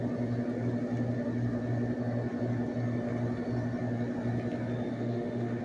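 Steady low electrical hum from a running appliance, its lowest note pulsing about twice a second.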